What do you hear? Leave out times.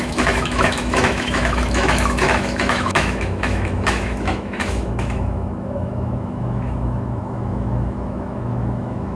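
Wire whisk beating a thin liquid in a plastic tub.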